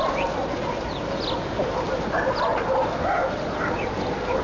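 Short animal calls, about two a second and overlapping, from the herded flock, with small birds chirping high above them.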